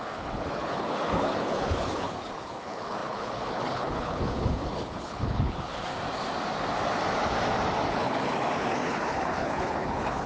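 Loaded car-transporter lorry driving past: engine and tyre noise swells as it approaches and passes, with a few low thumps about halfway through.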